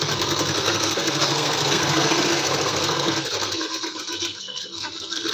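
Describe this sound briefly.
Sewing machine running steadily as it sews a long rough (basting) stitch through the cotton fabric of a blouse panel, a temporary seam meant to be unpicked after hemming.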